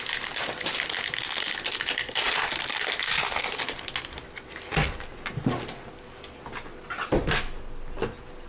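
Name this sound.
foil wrapper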